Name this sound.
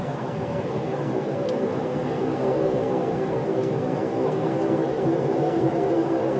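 car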